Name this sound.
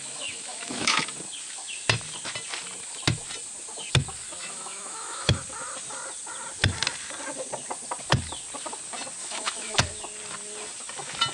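digging bar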